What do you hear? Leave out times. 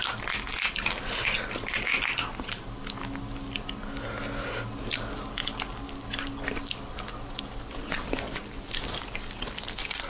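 Cooked crayfish shells cracking and crunching as they are twisted and peeled apart by hand, in many irregular sharp snaps, with close-up chewing and mouth sounds.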